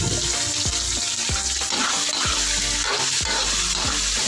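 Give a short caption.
Sliced cheese dogs sizzling in hot oil in a metal wok, being toasted brown, while a spatula stirs them with irregular clicks and scrapes against the pan.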